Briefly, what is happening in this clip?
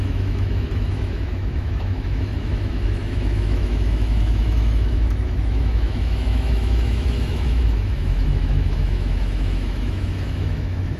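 Scania OmniLink single-deck bus heard from inside the passenger saloon while under way: a steady low rumble from its diesel engine and running gear.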